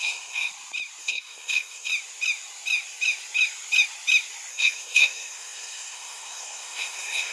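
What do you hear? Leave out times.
Greater yellowlegs alarm call.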